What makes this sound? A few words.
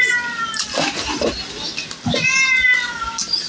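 cat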